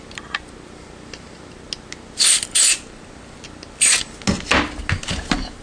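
Aerosol contact cleaner sprayed in three short hissing bursts into a potentiometer to clean it, followed by a few sharp clicks and knocks, the loudest about three-quarters of the way through.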